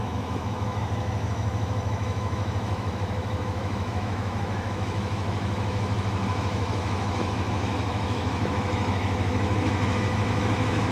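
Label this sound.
diesel locomotive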